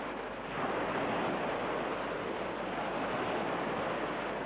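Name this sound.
waves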